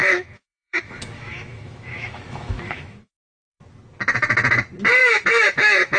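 A duck quacking in a quick run of loud, evenly spaced quacks that drop in pitch. The run ends just under half a second in, with faint noise after it, and starts again about four seconds in.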